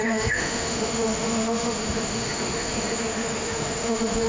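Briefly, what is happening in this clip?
Stingless bees (kelulut fusco) buzzing steadily around a freshly split colony, over a steady high-pitched insect whine.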